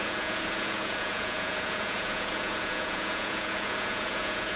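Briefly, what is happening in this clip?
1998 Ford Taurus 3.0 L 24-valve V6 idling steadily, with a steady buzz over the engine sound. The owner hears this buzz only while the engine is cold and cannot tell where it comes from.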